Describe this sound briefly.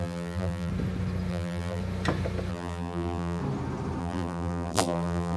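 Diesel engine of heavy equipment running steadily.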